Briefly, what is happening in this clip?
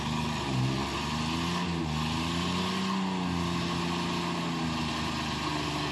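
Ford Ranger pickup's engine revving up and down repeatedly while the truck churns through a mud hole, its tyres spinning in the mud.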